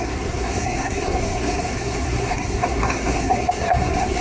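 A silicone whisk stirring diced onions and seasonings in melted butter in a nonstick skillet, with a few light taps against the pan about three and a half to four seconds in, over a low steady hum.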